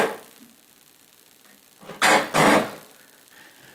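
A stainless steel pump motor unit being set down onto a stainless steel filter cart: one short metal clunk and scrape a little over two seconds in.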